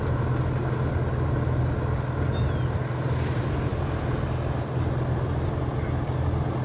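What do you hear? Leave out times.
Outdoor unit of a Pioneer Diamante low-ambient inverter mini-split heat pump running in heating mode in sub-freezing air: a steady low hum from its compressor and fan.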